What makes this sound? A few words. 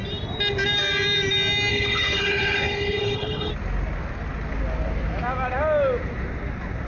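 vehicle horn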